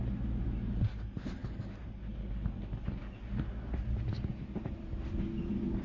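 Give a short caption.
Kia Bongo 3 truck driving, its engine running steadily, with scattered knocks and rattles from the vehicle.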